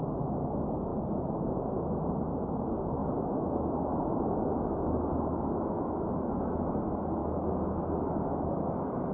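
Four-engine turboprop drone of a C-130 Hercules on its takeoff roll at takeoff power: a steady, low propeller hum with a deep, even rumble.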